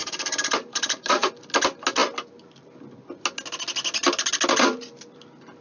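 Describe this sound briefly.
Porter-Cable cordless drill driving screws into a wooden frame in sped-up footage, heard as several bursts of fast, even clicking with short pauses between.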